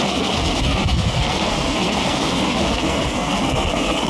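A geothermal hot spring vent bubbling and spattering, with a steady rushing hiss of steaming water.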